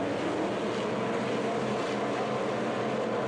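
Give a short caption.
A field of USRA Stock Cars with V8 engines, racing together on a dirt oval. The engines run loud and steady at race speed, many overlapping tones blending into one continuous sound.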